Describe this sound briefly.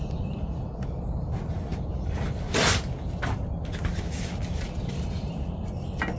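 Steady low hum of a running fan.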